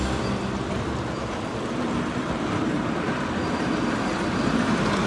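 O gauge electric toy train, a chrome streamliner, rolling along three-rail metal track with a steady rumble of wheels and motor, with a short low thud just after the start.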